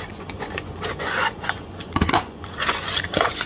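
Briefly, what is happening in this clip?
Corrugated cardboard sleeve box slid open and a paper card and packaging handled.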